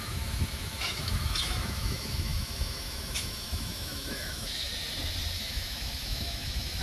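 Steady hiss of steam from a standing narrow-gauge steam locomotive over a low rumble, with three short, sharper hisses in the first half.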